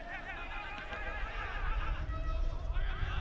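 Footballers' shouts and calls carrying across an open pitch, several raised voices overlapping. A low rumble underneath grows louder about one and a half seconds in.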